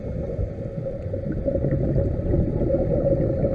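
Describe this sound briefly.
Muffled underwater noise picked up by a camera underwater.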